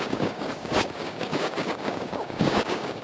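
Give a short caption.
Pocket fabric rubbing and scraping against a phone's microphone as its owner walks: a continuous, dense crackling rustle.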